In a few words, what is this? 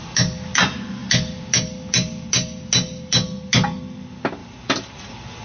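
hand tool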